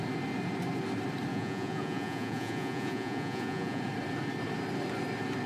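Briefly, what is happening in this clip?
McDonnell Douglas MD-82 heard from inside the cabin while taxiing: its rear-mounted Pratt & Whitney JT8D turbofans run at low taxi power as a steady low rumble with a faint even whine on top.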